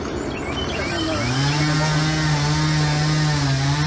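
Chainsaw engine revving up about a second in, then running steadily at high throttle with small dips in pitch.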